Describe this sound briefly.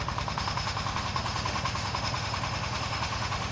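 Single-cylinder diesel engine of a công nông farm cart running with a rapid, steady chugging as it drives through brush hauling a load of logs.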